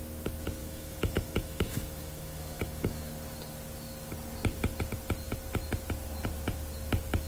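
Stylus tip tapping and clicking on an iPad's glass screen while words are handwritten, a run of faint, irregular ticks in two clusters, over a faint steady hum.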